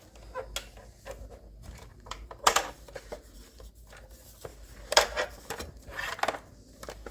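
Handling noise from a plastic radio-cassette recorder being handled: scattered light taps, knocks and rubbing, with louder knocks a little under 2.5 seconds in, about 4.5 seconds in and about 6.2 seconds in.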